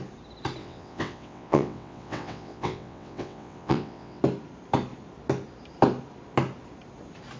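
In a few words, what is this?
cat paws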